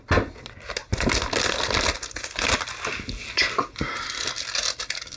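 Plastic instant-noodle packaging and seasoning sachets crinkling and rustling as they are handled, in irregular bursts.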